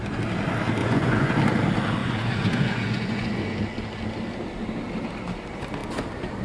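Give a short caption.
Heljan OO gauge Class 14 model diesel locomotive running light around the layout: a quiet motor hum and the rattle of wheels on rail.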